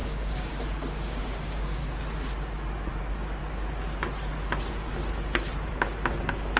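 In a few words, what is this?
chalkboard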